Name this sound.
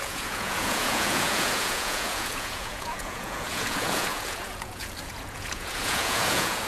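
ocean waves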